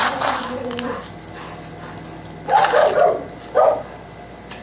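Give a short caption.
Tableware being handled while serving: a serving spoon knocking and scraping in a glass baking dish and on a ceramic plate, a plastic food container and its lid clattering, and shoestring potato sticks shaken out. The sounds come as a dozen or so short, irregular knocks and scrapes.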